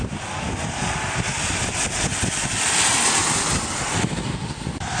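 Wind buffeting the microphone, while a car passes on the rain-soaked road, its tyres hissing through the water, loudest about two and a half seconds in.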